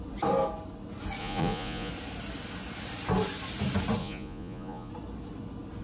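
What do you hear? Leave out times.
Kitchen clatter at the counter.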